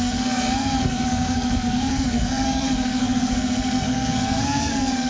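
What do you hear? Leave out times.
Quadcopter drone's electric motors and propellers buzzing steadily in flight, heard up close from a camera mounted on the drone itself. The pitch swells slightly a few times as the throttle changes.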